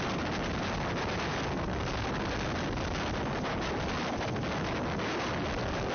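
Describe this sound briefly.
Wind buffeting the microphone over water rushing along the hull of a motorboat under way: a steady, loud rush with a few brief splashes.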